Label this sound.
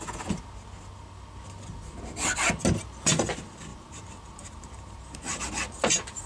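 table saw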